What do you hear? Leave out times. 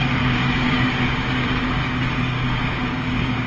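Honda CBF600 SA motorcycle's inline-four engine running at an even cruise under way, with wind noise.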